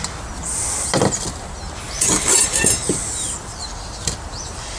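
A metal wok set down on a table with one sharp knock, then a metal spoon clinking and knocking against the wok several times in quick succession about two seconds later.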